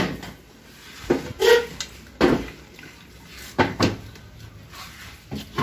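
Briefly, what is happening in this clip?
Metal parts of a Toyota Harrier automatic transmission clinking and clanking as they are handled and set down during teardown: irregular sharp knocks, some with a short metallic ring.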